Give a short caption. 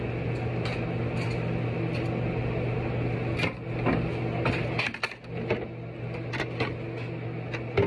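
Kitchen work: scattered clinks, knocks and clatter of dishes and utensils over a steady electrical hum.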